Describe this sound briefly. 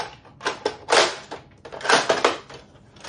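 Plastic foam-dart toy blaster being worked by hand.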